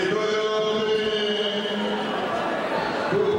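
Voices echoing in a large sports hall: crowd chatter, with one voice drawing out a long held tone through the first half and a shorter one near the end.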